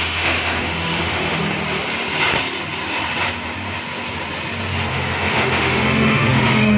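Welding torch hissing as it welds a steel exhaust pipe under a car, over the low drone of a vehicle engine running nearby, which grows louder toward the end. A single sharp click comes about two seconds in.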